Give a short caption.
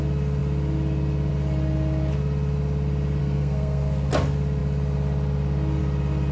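Cat 262D skid steer's diesel engine running steadily while working a log splitter, with a higher tone that comes and goes over the engine hum.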